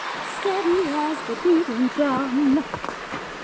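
A woman's soft voice, wordless and wavering in pitch, over the steady noise of a flowing creek, with a single sharp tap about three seconds in.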